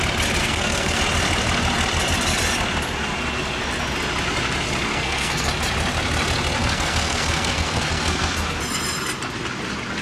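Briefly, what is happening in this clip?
Diesel locomotive passing under heavy throttle.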